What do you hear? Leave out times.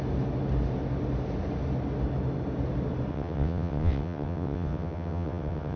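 ATR 72-600 turboprop engines and propellers, Pratt & Whitney PW127M, heard from inside the cabin as the aircraft rolls along the runway after landing: a steady, loud drone with a low hum.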